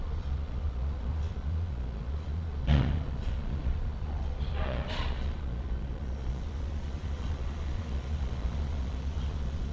Rijeka, Croatia, Sunday Work - Sunday Work
AKG C414 Blumlein
23 March 2013, ~13:00